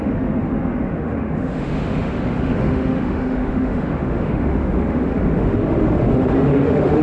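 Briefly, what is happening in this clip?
A metro train pulling out of the station.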